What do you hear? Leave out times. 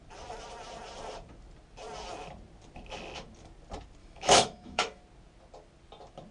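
Cordless DeWalt impact driver running the carburettor mounting bolts in, in several short bursts of whirring.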